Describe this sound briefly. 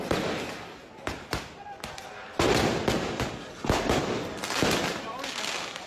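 Weapons fire.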